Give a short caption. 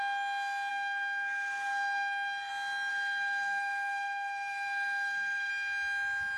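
Federal Signal 2001-SRN electromechanical rotating siren sounding a steady alert tone at one constant pitch. Its loudness rises and falls a little as the horn turns.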